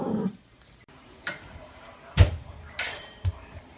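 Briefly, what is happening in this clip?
Domestic cat yowling.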